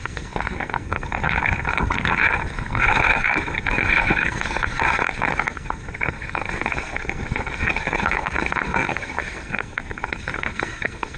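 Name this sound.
skis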